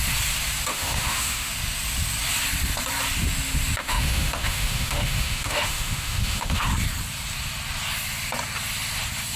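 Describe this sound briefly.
Pork and pickled greens sizzling in a frying pan while a metal spatula stirs them, with frequent sharp clicks and scrapes of the spatula against the pan over a steady frying hiss.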